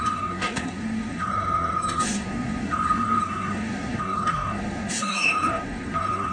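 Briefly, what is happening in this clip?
Caterpillar 319D LN hydraulic excavator's diesel engine running steadily as the machine tracks up a steel ramp.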